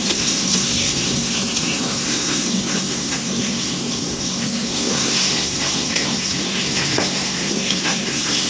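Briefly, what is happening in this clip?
Loud background noise.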